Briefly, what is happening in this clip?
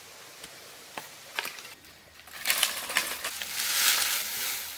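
A few light clicks and knocks.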